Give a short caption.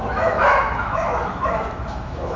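Bloodhound at play with a red rubber toy.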